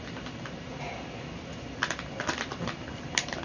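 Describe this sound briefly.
A clear plastic zip-top vacuum storage bag handled by hand, its zipper pinched shut: an irregular scatter of light plastic clicks and crinkles.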